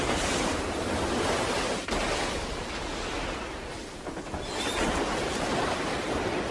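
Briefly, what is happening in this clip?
Film sound of a bursting dam: a loud torrent of floodwater rushing out, broken by a few heavy booms.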